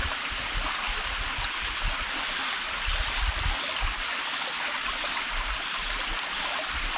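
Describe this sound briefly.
Small forest stream flowing steadily.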